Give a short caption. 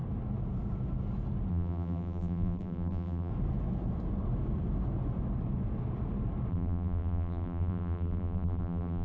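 Steady road and engine rumble of a car cruising at motorway speed, heard inside the cabin: a constant low drone of tyres and engine with no changes.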